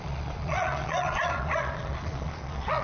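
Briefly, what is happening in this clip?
Kerry Blue Terriers barking in short clusters of yips and barks.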